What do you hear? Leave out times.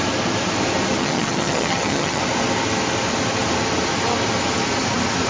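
Maple sap boiling hard in the stainless steel pans of a maple syrup evaporator: a steady, even hiss.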